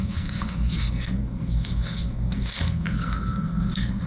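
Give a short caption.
Hands peeling the protective backing from a small silicone screen-protector film and handling the watch and its plastic parts. Light rustling, peeling and small clicks.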